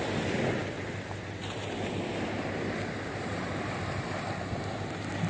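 Small waves washing up onto a sandy shore, with wind rumbling on the microphone.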